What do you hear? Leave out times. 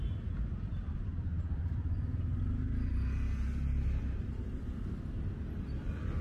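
City street traffic: motorbike, tuk-tuk and car engines running past.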